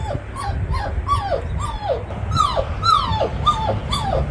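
Puppy whimpering: a run of about ten short, high cries, each sliding down in pitch, about two a second. It is a stray pup that has fallen into a water channel and cannot climb out.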